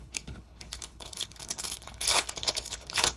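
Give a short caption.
Foil wrapper of a Panini Contenders football card pack being crinkled and torn open.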